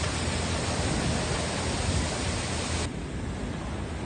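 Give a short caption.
Compact tractor's engine running close by under a steady rushing noise.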